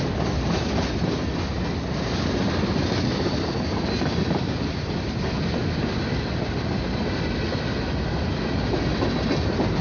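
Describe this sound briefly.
Slow freight train of steel hopper cars and boxcars rolling past close by: a steady rumble and clatter of wheels over the rail joints, with brief high-pitched wheel squeals a few times.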